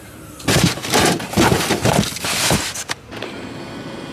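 Irregular bumps and rustles of a phone being handled inside a car, then a steady low hum.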